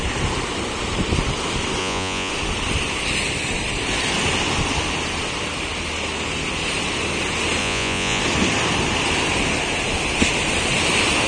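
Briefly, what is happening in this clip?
Surf breaking and washing up a sandy beach: a steady rush of sea water that swells and eases with the waves.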